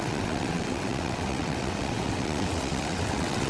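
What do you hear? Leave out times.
Ocean surf breaking on a sandy beach: a steady, continuous rush of waves.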